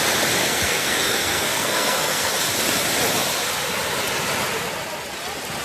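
Surf from small waves washing onto a sandy beach, a steady wash with some wind rumble on the microphone, easing slightly near the end.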